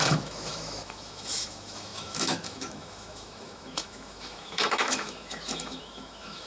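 Three brief clatters of metal parts and tools handled on a wooden workbench, the loudest a little past halfway, over a faint low hum.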